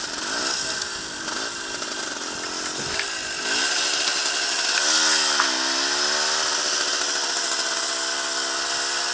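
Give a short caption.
1973 Suzuki TC 125's two-stroke single-cylinder engine running at low speed.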